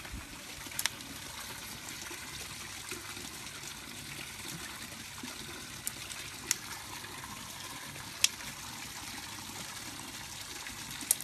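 Small stones clicking sharply now and then, about five distinct clicks, as they are handled and dropped, over a steady trickling hiss.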